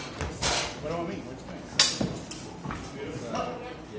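Longswords clashing in a sparring bout: one sharp, loud strike about halfway through, with a softer scuffing noise before it and murmured talk around.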